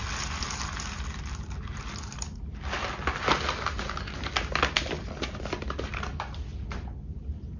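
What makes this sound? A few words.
coffee beans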